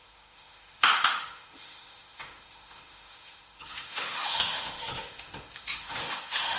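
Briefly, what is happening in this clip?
Long metal ladle stirring chicken, tomatoes and yogurt in a metal cooking pot, scraping and clanking against the pot, with the food sizzling as it fries in the masala.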